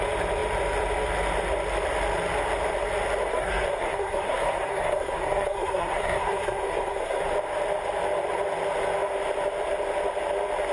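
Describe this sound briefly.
Volkswagen-based engine and propeller of a Sonex light airplane running at low power while the plane taxis.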